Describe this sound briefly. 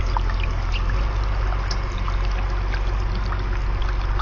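Water trickling steadily into a rock-filled birdbath, with many small drips and splashes over a low hum.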